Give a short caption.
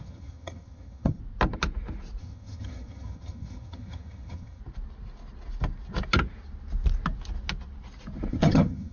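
Clicking, rattling and knocking of hands and a screwdriver working the plastic shifter console trim and boot loose inside a pickup's cab, over a low rumble of the camera being handled. A few sharper knocks.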